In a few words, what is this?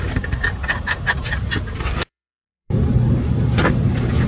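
handling noise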